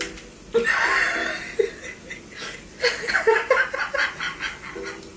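Two women laughing hard together in several short fits.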